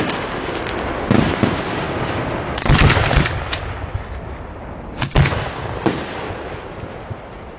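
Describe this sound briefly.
Aerial firework shells bursting overhead: about ten sharp booms at uneven intervals, each echoing.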